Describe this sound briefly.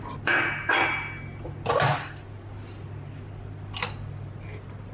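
About six short, sharp clacks and clinks of hard plastic and ceramic as a Nespresso Essenza Mini capsule machine and a ceramic coffee cup are handled, with the cup set on the machine's drip tray.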